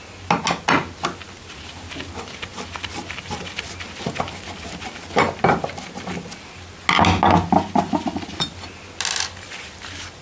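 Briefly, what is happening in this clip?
Metal clinks and short rattles as a knife blade is unclamped from a workbench: a screwdriver turning and knocking at the clamp screws, with steel parts clattering against each other and the wood.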